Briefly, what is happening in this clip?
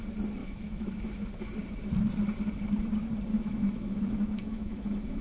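Muffled underwater pool sound picked up by a submerged camera: a steady low hum with dull knocks a few times, and water and bubble noise as players move and breathe out around it.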